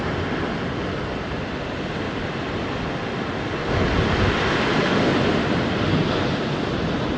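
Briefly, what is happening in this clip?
Ocean surf washing over a rocky shoreline, with wind rumbling on the microphone.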